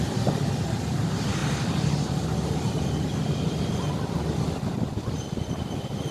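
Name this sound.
jet engine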